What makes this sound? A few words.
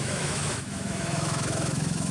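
engine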